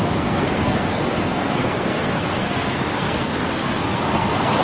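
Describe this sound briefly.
Waves breaking on the beach and under the pier.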